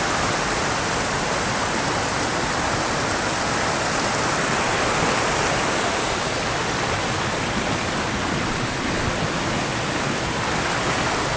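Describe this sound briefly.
Steady, unbroken rush of fast-flowing stream water.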